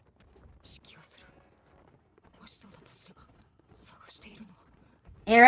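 Hushed, whispery speech in short phrases, then one louder phrase with a rising pitch just before the end.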